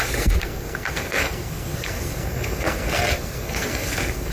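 Carded Hot Wheels die-cast cars being handled and set down: scattered clicks and rustles of the plastic-and-cardboard blister packs, with one louder thump about half a second in.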